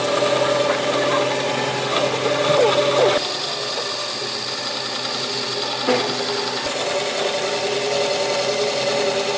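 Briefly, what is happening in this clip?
Band saw running and cutting through a thick hardwood railway sleeper: a steady motor hum under the rasping hiss of the blade in the wood.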